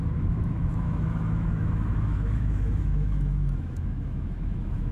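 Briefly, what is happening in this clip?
Car engine and road noise heard from inside a moving car.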